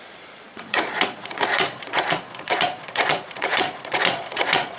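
A quick run of light metallic clicks, about four a second, starting about a second in, as the exposed clutch of a seized Honda Passport C70 engine is turned by hand.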